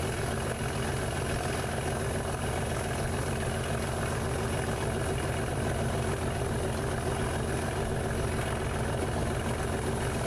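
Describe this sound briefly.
English Electric Class 37 diesel locomotive's V12 engine working under power, a steady, loud, low pulsing beat that holds without easing.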